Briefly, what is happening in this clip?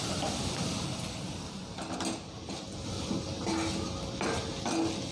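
A wooden spatula stirs and scrapes shredded cabbage stir-fry (cabbage poriyal) around a metal kadai, knocking irregularly against the pan, over the sizzle of frying. The cabbage is in its last stage of cooking.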